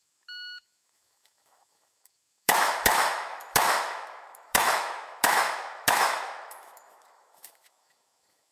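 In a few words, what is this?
pistol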